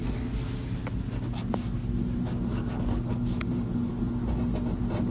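Felt-tip marker scratching on cardboard in short, separate strokes as numbers are drawn, with a few light ticks as the tip lifts and touches down.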